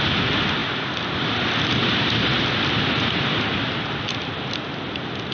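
Strong wind rushing through pine trees, swelling about one and a half seconds in and then easing off, with a few faint ticks near the end.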